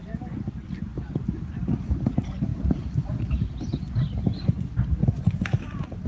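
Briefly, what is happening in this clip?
Horse cantering on a sand arena.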